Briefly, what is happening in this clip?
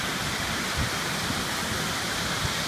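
Fountain water spilling in thin sheets down a stepped wall and over the edges of shallow pools: a steady, even rush of falling water.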